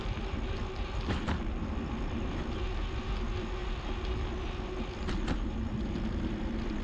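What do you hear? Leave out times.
Steady riding noise from a bicycle picked up by a handlebar-mounted GoPro Hero 9: tyre rumble on the concrete and paver path mixed with wind on the microphone, with a few faint knocks over the path's joints.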